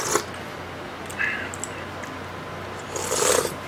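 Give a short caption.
A person eating ramen soup.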